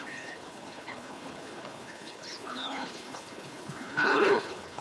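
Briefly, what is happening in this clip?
Warthog squealing as a lioness eats it alive: scattered high, wavering squeals.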